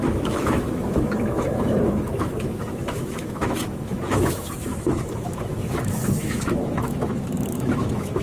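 Steady wind rumble on the microphone over choppy water around a small fishing boat, broken by a few short sharp knocks.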